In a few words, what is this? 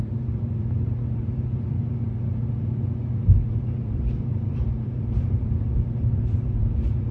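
hum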